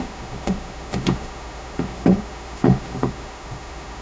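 A person's lips and tongue smacking while tasting hot sauce: a run of short, irregular wet clicks, the loudest a little after two seconds in.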